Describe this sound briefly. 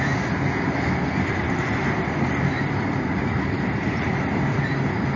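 Norfolk Southern freight train of tank cars rolling past steadily: the continuous noise of steel wheels running on the rails, even in level throughout.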